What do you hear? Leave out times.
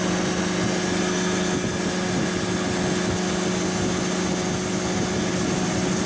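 ASAP Beaver SS ultralight aircraft's engine and propeller running steadily at a constant speed, heard close up on board.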